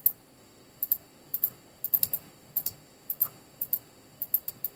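Computer mouse clicking: short, sharp clicks, mostly in quick pairs, about every half second, as pen-tool anchor points are placed one after another.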